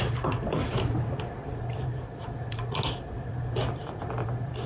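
A handful of faint, sharp clicks from a MacBook being operated, spaced irregularly, the first the loudest, over a low steady hum.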